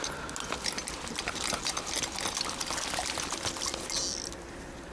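Water splashing and dripping in shallow water, a quick run of small splashes and drops that thins out after about four seconds.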